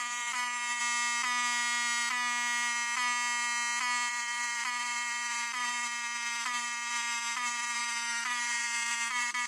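Wheelock 7001T-24 fire alarm horn/strobe (Fire-Lite STH-71-24VDC) sounding its continuous buzzy horn on 24 V DC. The horn skips briefly about once a second, the typical skip of this model as its strobe fires. It cuts off just before the end.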